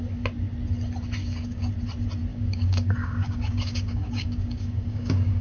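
Paper being handled and rubbed: a small paper tag is glued and pressed down onto a paper card, giving faint scratches and light clicks, with a longer rub about two and a half seconds in and another near the end.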